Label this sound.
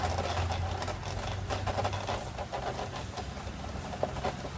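engine rumble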